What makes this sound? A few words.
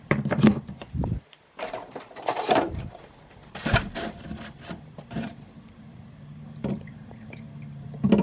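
coffee maker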